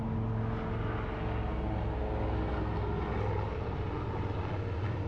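A steady, loud engine drone with a low hum that holds unchanged throughout.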